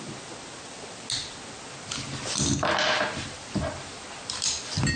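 Light metallic clicks and clinks of needle-nose pliers and a small steel AR-15 bolt being worked to drive out the extractor pin, with the sharpest click about two and a half seconds in and the pliers set down on the mat.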